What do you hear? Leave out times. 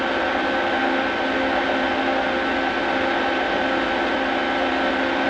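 A motor-driven machine runs with a steady hum made of several even tones over a noisy whir.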